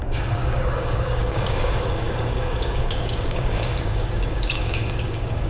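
A ball of sweet vada batter deep-frying in hot oil in a kadhai: steady sizzling and bubbling with scattered crackles and pops.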